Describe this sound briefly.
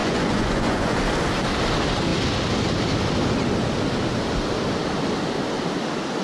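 Shallow beach surf.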